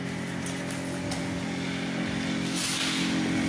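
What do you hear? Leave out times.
A steady low mechanical hum, like a motor running.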